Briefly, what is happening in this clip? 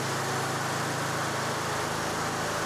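The engine of an ABI Force Z-23 stand-on attachment machine running steadily as the machine is driven across the floor.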